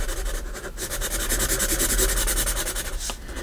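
Sharpie marker rubbing on sketchbook paper in quick, continuous back-and-forth strokes, filling in a solid black area.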